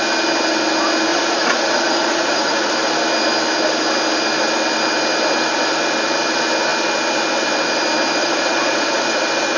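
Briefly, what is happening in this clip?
Car engine idling steadily with the hood open, running on its newly fitted crankshaft position sensor.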